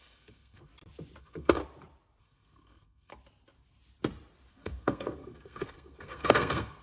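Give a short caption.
Hard ABS plastic console tray and trim pieces being handled and pressed into place in a car's cabin: irregular knocks, clicks and thunks.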